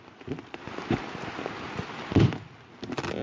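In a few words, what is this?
axe chopping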